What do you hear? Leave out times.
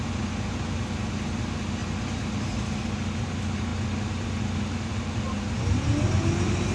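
Karosa B 961E articulated city bus heard from inside the passenger cabin: the engine idles steadily while the bus stands.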